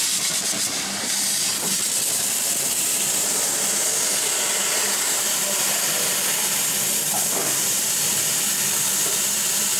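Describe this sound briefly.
HT-1325 CO2 laser cutting machine cutting sheet metal.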